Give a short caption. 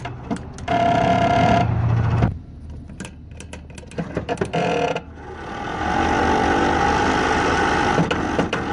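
Riding lawn mower's electric starter cranking the engine on a portable jump starter, a whirring with several stacked tones, in two tries.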